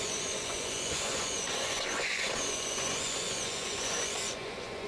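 Shop-vacuum hose sucking chips beside a small hobby CNC mill's rotary-tool spindle cutting through a wooden board, a steady running noise with a high whine. A brief louder rasp comes about two seconds in, and the high whine stops about four and a half seconds in.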